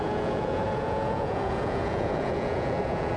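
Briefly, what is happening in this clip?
2017 Kawasaki ZX-10R's 998 cc inline-four pulling hard at full throttle on a top-speed run, heard from the rider's seat.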